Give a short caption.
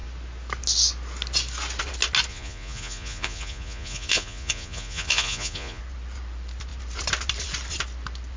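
Plastic slotted spatula scraping and knocking against a metal pot while stirring sticky melted marshmallows. It comes in irregular clusters of sharp scrapes and clicks, with short pauses between strokes.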